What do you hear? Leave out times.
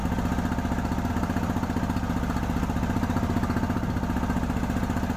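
Tianli 1130 single-cylinder diesel engine of a wooden river longboat, running steadily under way at an even speed. Water rushes along the hull.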